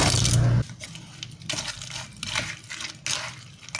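A wooden spoon stirring and scraping cashew nuts and chilli paste in a granite mortar: irregular soft scrapes and clicks. It follows a loud rush of noise that cuts off suddenly about a second in.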